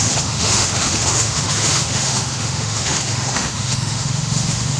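Steady outdoor background noise: an even hiss with a low hum underneath, and no distinct calls or impacts.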